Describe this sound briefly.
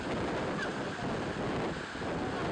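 Steady, loud rush of a fast mountain river running in white-water rapids, mixed with wind buffeting the microphone.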